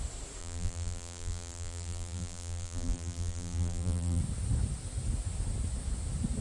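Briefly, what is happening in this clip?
Outdoor ambience.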